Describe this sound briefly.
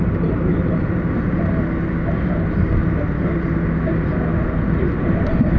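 Steady engine and road noise heard from inside a moving vehicle's cabin, a continuous low rumble and hum.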